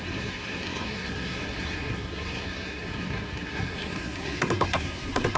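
Steady wind-like ambient noise with a low rumble. About four and a half seconds in come two quick runs of sharp taps: fingers of a leather glove drumming on a table.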